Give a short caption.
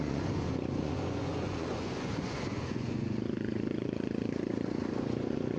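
Honda Forza 300 scooter's single-cylinder engine running under way.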